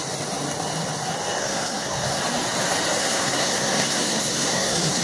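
Lionel 2029 2-6-4 toy steam locomotive and its cars running on three-rail tubular track, a steady whir and rumble of the motor and wheels.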